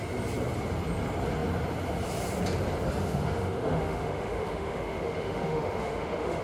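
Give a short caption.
MTR Tuen Ma Line train running at speed, heard from inside the car.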